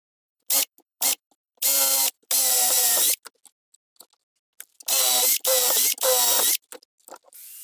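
A power tool's motor run in short trigger bursts: two brief blips, two bursts of about half a second and a second, a pause, then three more in quick succession. Near the end an angle grinder starts and runs with a steady whine.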